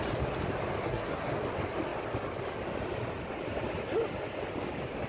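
Surf washing steadily on a beach with wind on the microphone, and water splashing as it is poured onto wet sand right at the start. A short voice-like sound about four seconds in.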